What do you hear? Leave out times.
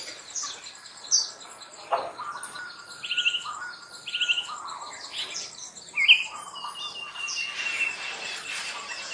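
Wild birds chirping: short high calls scattered throughout.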